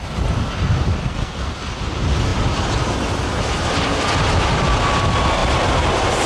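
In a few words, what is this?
jet airliner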